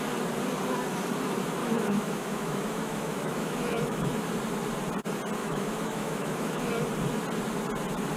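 Many honeybees buzzing around an open top-bar hive: a quiet, steady, low hum.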